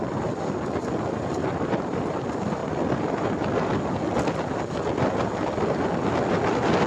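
Wind buffeting the phone's microphone on a moving motorcycle: a loud, steady rush of wind and road noise, easing briefly near the end.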